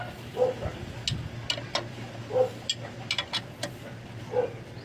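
Sharp metallic clicks of a wrench working the clutch pressure-plate bolts on a Suzuki Multicab flywheel: a few irregular clicks, then a quick cluster about three seconds in. A dog yips about once a second in the background.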